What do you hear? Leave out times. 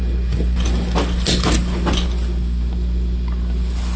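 Scattered knocks and clicks of things being handled.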